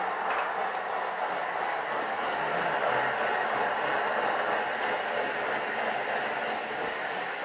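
Thermomix food processor running at speed 7, its blade blending a bowl of carrots, oranges, ginger and water into juice: a loud, steady whirring churn that holds even throughout.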